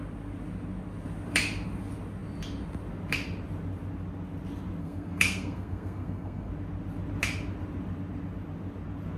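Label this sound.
snap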